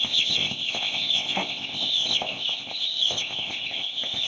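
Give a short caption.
A crowd of baby chicks peeping continuously, many short high cheeps overlapping in a dense chorus.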